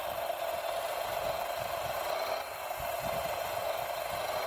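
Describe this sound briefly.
Radio-controlled model trucks and machines working: a steady mechanical whine with rattling, and a few short rises and falls in pitch.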